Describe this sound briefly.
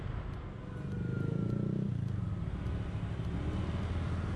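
Yamaha Mio Sporty scooter's single-cylinder engine running steadily under way, with a constant low drone mixed with wind and road noise.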